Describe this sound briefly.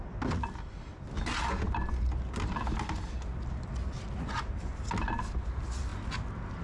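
Metal parts of a 42RE automatic transmission being handled on the bench: about eight sharp knocks and clinks at irregular intervals.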